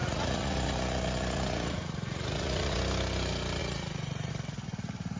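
Small engine of an off-road buggy revving up and back down twice, then running at a steadier lower speed as the buggy pulls away.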